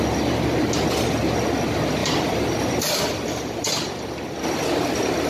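Short metallic clinks of wrenches on the bolts of a truck air-brake chamber as they are worked loose, four of them with the loudest about halfway through. A steady low rumble runs underneath.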